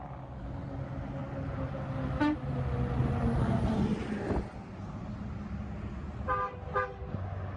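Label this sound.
truck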